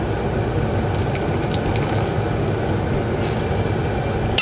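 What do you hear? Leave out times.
Metal strainer and spoon clinking and scraping against steel pots as par-boiled rice is scooped out of its water and spread over the chicken, with a steady background noise.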